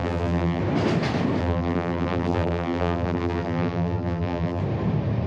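Oncoming passenger train rushing past close alongside on the next track, its electric locomotive and then coaches going by with a loud rush of air and clattering wheels, heard from the open door of a fast-moving train. A train horn cuts off with a falling pitch right at the start.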